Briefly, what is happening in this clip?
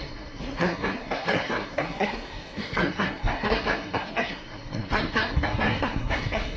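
Tokyo Metro Fukutoshin Line commuter train running past a station platform, its wheels clattering over the rail joints in a dense string of clicks over a rumble.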